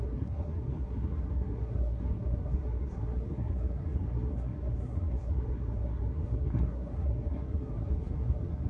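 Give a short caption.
Steady cabin noise of a jet airliner on approach: the constant rumble of engines and airflow, heaviest in the deep bass.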